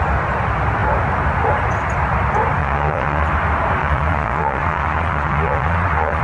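Steady outdoor background noise, a low rumble and hiss at an even level, with faint short chirps every half second or so.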